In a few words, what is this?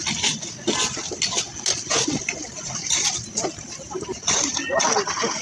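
shovel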